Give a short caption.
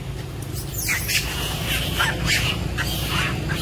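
Long-tailed macaques squealing and screeching.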